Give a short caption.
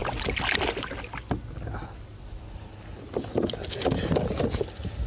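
A hooked speckled trout splashing at the surface beside a plastic kayak and being lifted aboard.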